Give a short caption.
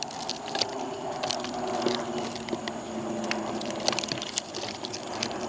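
Birds feeding on scattered seed: a steady patter of small pecks and taps, with a few brief high chirps.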